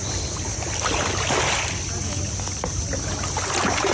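Steady wash of river water on a stony shore, with a few faint clicks near the end.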